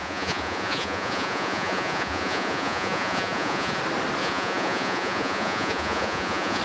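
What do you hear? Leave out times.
Steady rushing water noise, with scattered sharp ticks over it.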